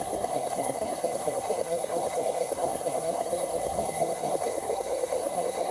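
Radio-controlled Hino 500 model truck crawling under load, its engine sound running steadily as a fast, even pulsing drone, with a thin whine that drops in pitch near the end.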